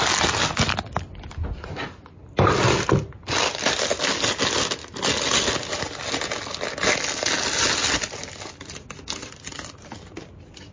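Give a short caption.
Plastic ice-lolly wrappers crinkling as they are handled and one is torn open. The rustling comes in irregular bursts.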